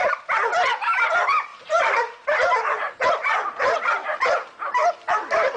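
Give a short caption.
Dog baying a hog.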